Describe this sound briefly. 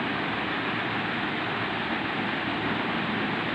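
Steady, even hiss with a faint low hum underneath, unchanging in level: room background noise with nothing else happening.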